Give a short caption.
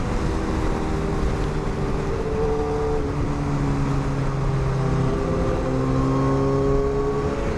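Suzuki GSX-R1000 inline-four engine running at highway speed over steady noise.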